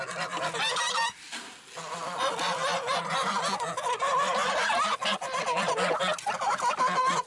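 A flock of domestic geese honking over one another without pause, squabbling as they crowd a trough of grain. The calls briefly drop away about a second in.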